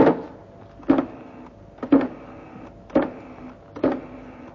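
Rotary telephone being dialled: a short whirring, clicking burst from the dial returning, about once a second, six times in a row.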